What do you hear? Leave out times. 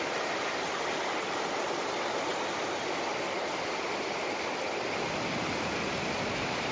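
Whitewater rapids rushing over boulders in a mountain creek, heard close up as a loud, steady rush of water.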